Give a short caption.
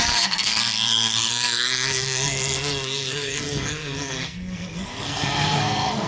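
Motocross bikes running around a dirt track: engine notes rise and fall as they rev, shift and pass.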